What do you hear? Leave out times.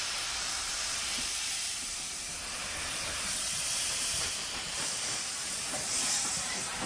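Steam locomotive passing close by, a loud steady hiss of steam over the rumble of the train.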